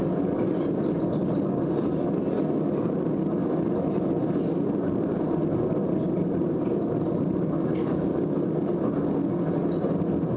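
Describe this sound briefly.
Steady low rushing rumble of a nature documentary's underwater soundtrack, heard as it plays through classroom speakers during a pause in the narration.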